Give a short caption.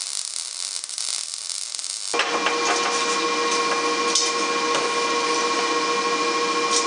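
MIG welder's arc sizzling and crackling on mild steel in three runs.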